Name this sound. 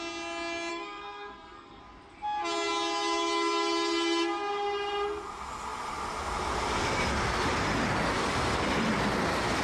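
train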